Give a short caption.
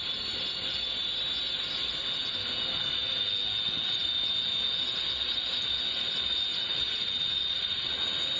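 Sukhoi Su-30MKI fighter's twin AL-31FP turbofan engines running with a steady high-pitched whine of several close tones.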